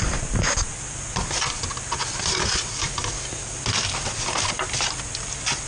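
Cardboard tool box, paper instruction sheet and foam insert being handled: irregular taps, clicks and rustles, loudest in a cluster about half a second to half a second in, then scattered.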